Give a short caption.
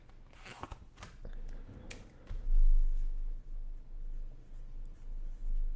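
Trading cards being handled and flipped through: soft rustling and sliding with a few light clicks.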